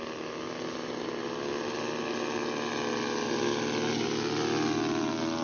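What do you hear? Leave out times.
Radio-controlled model airplanes droning overhead with a steady propeller buzz.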